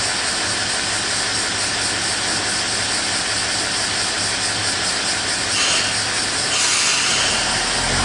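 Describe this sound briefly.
Tenryū Hamanako Railroad TH2100 diesel railcar idling.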